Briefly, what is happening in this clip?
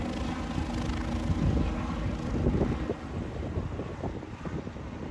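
Bell 407 helicopter's four-blade rotor and turbine engine running as it climbs away overhead.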